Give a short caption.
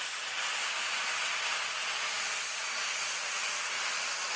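Boeing 787-8 Dreamliner's GEnx turbofan engines running at taxi power: a steady, loud jet hiss with a faint high whine.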